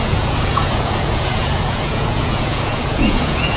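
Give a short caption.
Hand pump sprayer spraying concrete sealer through its brass wand: a steady hiss, with a low hum underneath.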